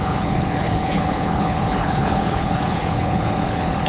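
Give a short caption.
Steady electrical hum over room noise.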